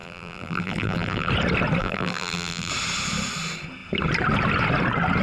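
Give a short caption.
Scuba breathing through a regulator underwater.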